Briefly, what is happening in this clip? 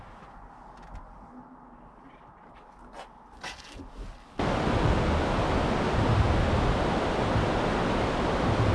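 A few faint clicks.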